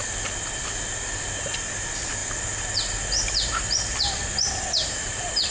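A small bird calling: a quick run of about eight short, high chirps, each sweeping downward, starting about two and a half seconds in and lasting about three seconds, over steady faint outdoor background noise.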